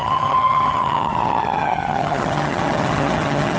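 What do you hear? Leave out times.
Emergency vehicle siren on a slow wail: the tone falls, rises and falls again.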